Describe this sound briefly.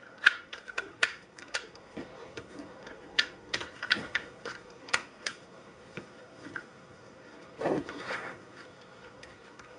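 Hand screwdriver turning screws into the plastic housing of a Milwaukee M18 battery pack: irregular sharp clicks and ticks of the screwdriver and the handled case.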